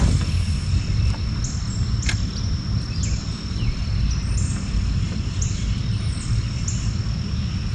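Outdoor ambience: a steady high-pitched insect drone with short high chirps repeating about once a second, over a low rumble. A brief rustling sound comes just before the end.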